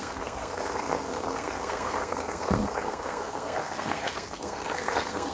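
Thick yogurt-based masala gravy with green peas simmering in a pan, bubbling and popping softly and steadily, with one soft knock about two and a half seconds in.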